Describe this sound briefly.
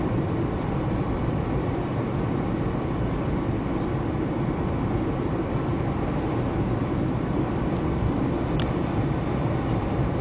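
Steady road and engine noise inside a moving car's cabin: tyres running on asphalt over a low engine hum, with a few faint ticks.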